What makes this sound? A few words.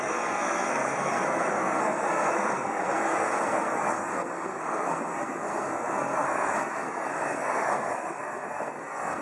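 jet engine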